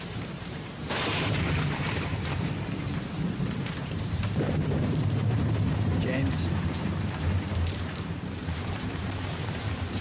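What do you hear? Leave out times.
Steady rain with several low rolls of thunder.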